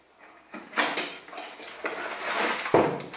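Cardboard and plastic packaging rustling and crinkling as small coilover hardware is unpacked from its box, with a single knock about two and a half seconds in.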